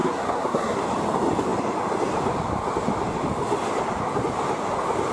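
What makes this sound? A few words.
train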